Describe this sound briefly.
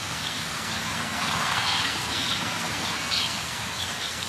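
Steady rain falling.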